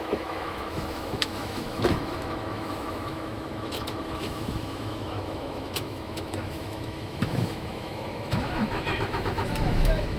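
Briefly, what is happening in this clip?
Diesel engine of a DAF XF 460 tractor unit, a PACCAR MX-13 straight-six, idling steadily. Scattered clicks and knocks sound over it.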